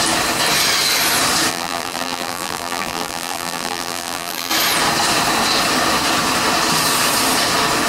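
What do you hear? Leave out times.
Soldering on guitar wiring, mostly quiet.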